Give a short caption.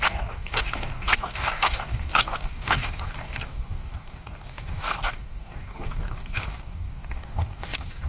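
Water lapping and slapping against the hull of a small outrigger boat drifting on open sea, with a steady low wind rumble.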